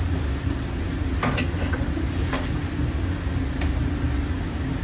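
Steady low kitchen hum with a faint held tone underneath, broken by a few light clicks about one and a half, two and a half and nearly four seconds in.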